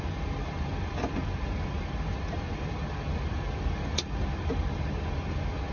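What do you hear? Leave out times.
Steady low rumble of the Boeing 737 Business Jet's two engines idling after both have started, heard inside the cockpit, with a few faint clicks.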